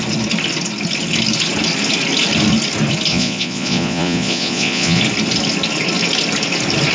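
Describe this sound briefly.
Salon shampoo-bowl sprayer running, spraying water through wet locs and splashing into the bowl: a steady hiss with small uneven splashes.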